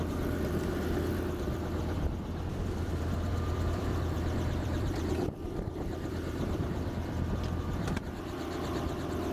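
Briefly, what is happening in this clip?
Helicopter engine and rotor running at idle on the pad, a loud steady drone with a deep hum. Heard from inside the cabin with the door open.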